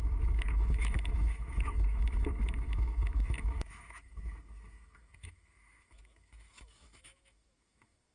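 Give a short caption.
Mountain bike ride over rocky dirt singletrack, picked up by the bike-mounted or helmet-mounted action camera: a heavy low rumble with many rattles and knocks from the rough ground.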